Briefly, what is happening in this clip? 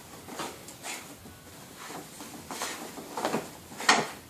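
A pregnant Spanish Water Dog digging and scratching at blankets in a wooden whelping box: irregular rustling and scratching of claws on cloth.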